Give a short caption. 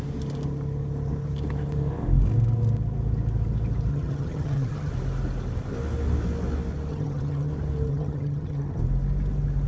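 Jeep Cherokee XJ engine running as the Jeep wades through floodwater, its note shifting up and down several times, with water washing around the vehicle.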